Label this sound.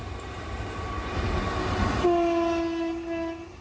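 train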